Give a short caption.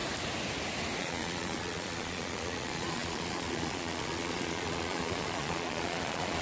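Small mountain creek rushing steadily over rocks.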